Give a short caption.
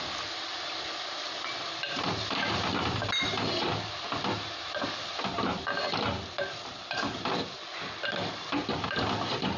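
Wooden spoon stirring chopped leafy greens in a clay cooking pot, with irregular scrapes and knocks against the pot over a sizzle from the hot pan.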